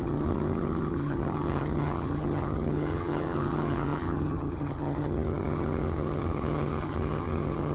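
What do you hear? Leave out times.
Off-road dirt bike engine under load.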